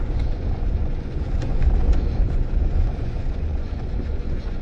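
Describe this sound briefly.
Low, steady road and engine rumble inside a moving car's cabin.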